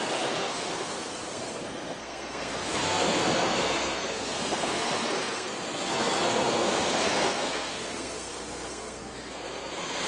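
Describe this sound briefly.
Sea waves breaking on a shore.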